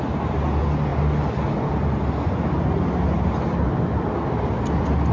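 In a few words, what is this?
city ambience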